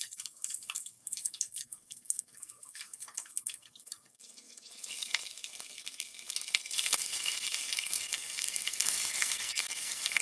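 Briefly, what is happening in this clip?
Hot oil sizzling in a wok as onion slices fry, the sizzle swelling and easing several times.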